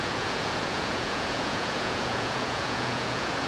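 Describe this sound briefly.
Steady rush of falling water, a waterfall or fast creek, with an even hiss.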